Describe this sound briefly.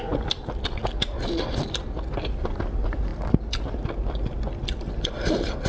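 Close-miked biting and chewing of a crunchy pickled Laba garlic clove: a steady run of small crunches and mouth clicks, with several louder crunches along the way.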